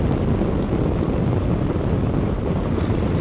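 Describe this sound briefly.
A touring motorcycle cruising steadily at road speed: a constant engine drone mixed with wind rushing over the microphone.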